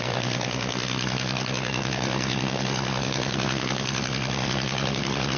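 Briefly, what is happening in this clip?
Spitfire Mk XIV's Rolls-Royce Griffon V12 engine running steadily on the ground at low power, propeller turning.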